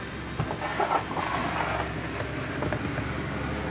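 Handling noise from a McCulloch 172 chainsaw, not running, being turned around on a workbench: a few short knocks and scrapes, the strongest about a second in, over a steady background hum.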